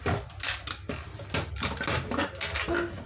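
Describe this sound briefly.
Irregular clicks and knocks of plastic and metal parts as hands handle an opened computerised sewing machine's casing, display panel and wiring connectors.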